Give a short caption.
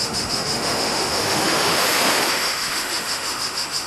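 A steady, high, fast-pulsing chorus of cicadas.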